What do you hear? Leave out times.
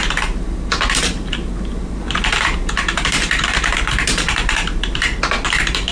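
Typing on a computer keyboard, faint.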